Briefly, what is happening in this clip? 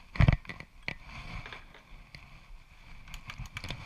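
Metal lathe being set up by hand: irregular clicks and metallic knocks as the toolpost and carriage handwheels are worked.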